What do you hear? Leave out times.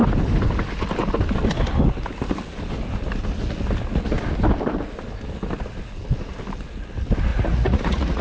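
Mountain bike descending a dirt singletrack: tyres rolling over dirt and roots, with the bike rattling and knocking continuously over the bumps.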